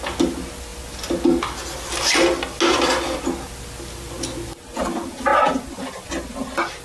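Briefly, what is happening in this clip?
Poplar edge-banding trim being fitted and clamped to a desk top, with scattered knocks and clicks.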